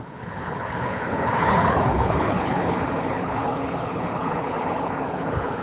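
A car passing close by on the road: a rush of tyre and engine noise that swells to a peak about one and a half seconds in, then carries on steadily.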